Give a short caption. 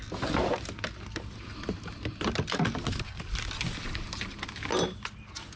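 Rustling and clattering of household junk as a canister vacuum cleaner is tugged free of a tangled rubbish pile, its hose and cord dragging through the other items, with a few louder knocks.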